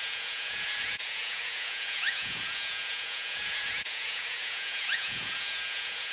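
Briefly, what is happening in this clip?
A steady, even hiss with no low end, with faint thin high tones and small rising chirps in it.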